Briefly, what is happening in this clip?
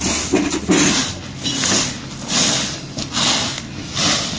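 Hand-tied straw bundle broom sweeping a concrete floor.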